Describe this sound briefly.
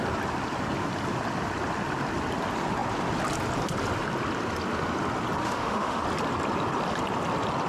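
Rushing river water.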